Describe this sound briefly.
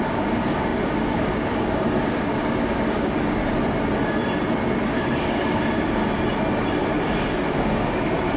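Running noise inside a Moscow Metro 81-765.2 "Moskva" subway car travelling through a tunnel.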